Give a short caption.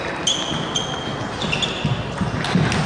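Table tennis rally: the ball clicks sharply off the bats and the table in a quick back-and-forth, each hit ringing briefly.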